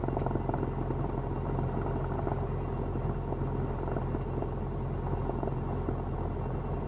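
1977 Cessna 172N's four-cylinder Lycoming engine idling steadily as the plane taxis, the propeller turning slowly, heard from inside the cabin.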